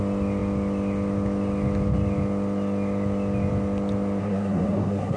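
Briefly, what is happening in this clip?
132/33 kV step-down power transformer humming steadily, a deep electrical hum made of several steady tones.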